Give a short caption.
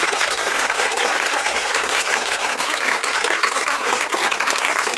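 A crowd applauding steadily, many hands clapping in a dense patter. It cuts in abruptly out of silence.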